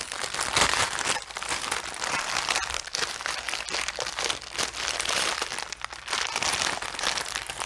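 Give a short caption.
Clear plastic bags crinkling as a bundle of small zip bags of diamond-painting drills is handled in its outer wrapping.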